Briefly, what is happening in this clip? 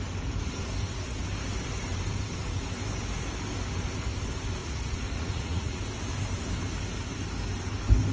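Fire burning on a house deck where a barbecue has caught: a steady loud hissing rush.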